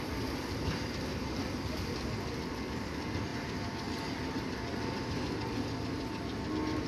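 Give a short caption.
Chinese-built passenger coaches of a train rolling past, their wheels rumbling and clattering on the rails.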